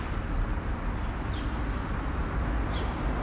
Soundscapes > Urban
250725 08h50 Albi Cathedral SW fountain OKM1
Subject : The drinking fountain SW of the cathedral, facing north to the cathedral. Date YMD : 2025 July 25 Location : Albi 81000 Tarn Occitanie France. Soundman OKM1 Binaural in ear microphones. Weather : Light grey sky (with small pockets of light). A few breezes About 16°c Processing : Trimmed and normalised in Audacity.